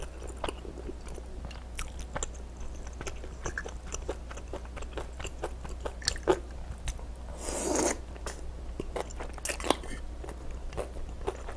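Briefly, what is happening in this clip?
A person eating spicy rice-cake and dumpling soup with glass noodles close to the microphone: chewing with small wet clicks throughout.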